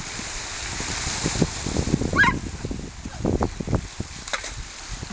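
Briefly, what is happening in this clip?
Small waves washing over a pebble beach, with wind gusting on the microphone.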